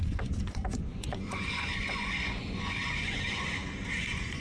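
Spinning reel being cranked to bring in a small hooked bass, with a faint on-and-off whir and a few sharp clicks about half a second in, over a steady low rumble.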